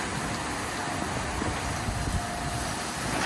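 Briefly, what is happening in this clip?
Ryko Select-A-Wash rollover car wash running its wash cycle: steady machinery and wash noise.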